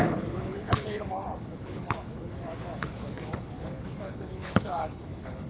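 A basketball bouncing on an outdoor asphalt court: a louder thump right at the start, then single sharp bounces at uneven gaps of one to a few seconds, with players' voices in the background.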